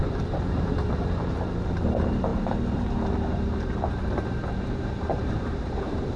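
Toyota 4Runner driving: a steady engine and road rumble with an engine tone that shifts about two seconds in, and scattered knocks and rattles throughout.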